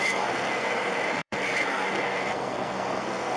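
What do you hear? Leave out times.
Steady road noise of a car at motorway speed heard from inside the cabin: tyre and wind noise with a low engine hum.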